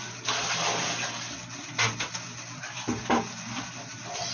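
Eating at a table: a stretch of mouth noise, then a few sharp clicks and knocks of forks against plates and bowls, the loudest about three seconds in.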